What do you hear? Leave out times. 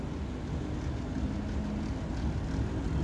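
A passenger train passing close by, hauled by a TEP70 diesel locomotive. The locomotive's diesel engine drones as it goes by.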